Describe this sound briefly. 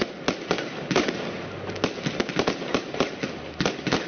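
Fireworks bursting in quick succession: a dense, irregular string of sharp bangs and pops that never lets up.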